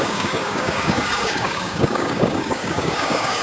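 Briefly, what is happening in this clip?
JCB 536.60 telehandler's diesel engine running as the machine drives across the maize clamp, with a few short knocks.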